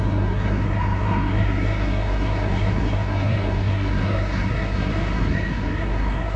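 Truck-mounted crane's engine running steadily at constant speed while the crane lifts a truck frame: a deep, even hum with several steady higher tones over it.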